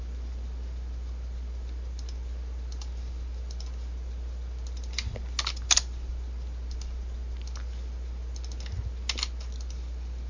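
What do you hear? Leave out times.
Scattered clicks of a computer keyboard and mouse.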